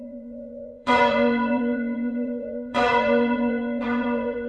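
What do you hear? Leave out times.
Church bells ringing, starting up one after another.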